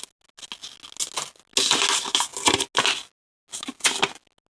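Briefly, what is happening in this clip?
Kinder Surprise egg's foil wrapper being peeled off and crinkled in several short bursts of crackling, with brief pauses between them.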